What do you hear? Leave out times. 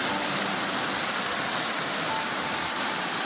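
Muddy floodwater rushing past in a fast torrent: a loud, steady rush of water.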